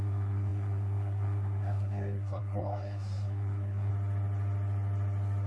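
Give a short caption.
Milling machine running steadily with a strong, even low hum, its spindle turning a hole centre finder in a bore.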